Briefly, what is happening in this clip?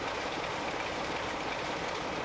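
Class 26 (Sulzer six-cylinder) and Class 37 (English Electric V12) diesel locomotives working hard together as a double-header, their engines thrashing under power as the train pulls away, heard close up from a window behind the locomotive.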